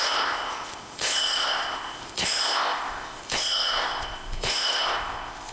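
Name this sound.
revolver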